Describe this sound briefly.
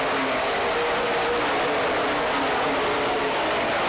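Stock car engines running at racing speed around an oval track: a steady, loud drone from several cars at once, their engine notes rising and falling slightly as they pass.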